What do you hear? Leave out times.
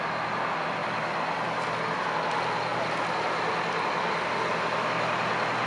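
Aircraft tow tractor's engine running steadily as it tows a jet along the apron.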